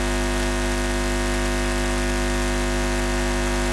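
Steady low electrical hum with a hiss over it: the buzz of a neon sign.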